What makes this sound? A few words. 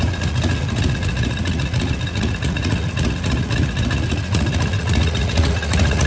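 motorcycle engine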